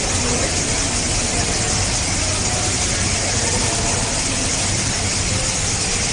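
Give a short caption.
Steady high-pitched hiss over a low hum, unchanging throughout: background ambience of the enclosure.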